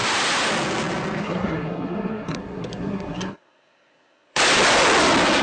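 Truck-mounted multiple rocket launcher firing: a sharp crack, then the loud rushing roar of a rocket launch that fades and cuts off abruptly. After about a second of silence, a second launch roar starts suddenly and fades.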